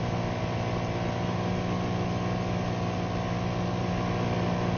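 Small four-horsepower outboard motor running steadily under way, an even, unchanging drone.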